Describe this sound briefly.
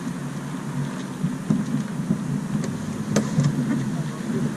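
Steady low rumble of wind buffeting the microphone aboard a sailboat.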